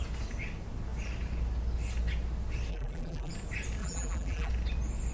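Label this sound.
wolf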